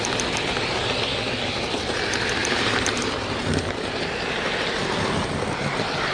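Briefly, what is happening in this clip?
A camcorder riding on an HO-scale model railroad flat car, pushed by hand along the track.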